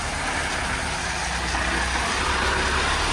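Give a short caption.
A MAN TGX 18.510 truck's six-cylinder diesel engine running while the truck drives, with road and wind hiss.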